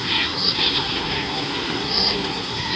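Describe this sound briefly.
Wild birds chirping and calling in irregular bursts over a steady insect hum and outdoor hiss.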